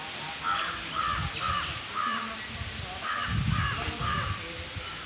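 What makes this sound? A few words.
bird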